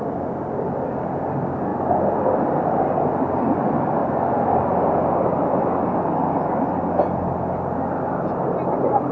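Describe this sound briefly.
Street ambience of a busy seaside promenade: indistinct chatter of passers-by over a low, steady hum of traffic.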